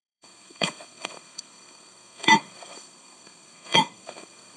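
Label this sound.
glass clink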